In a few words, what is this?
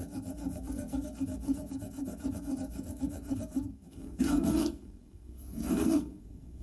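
metal file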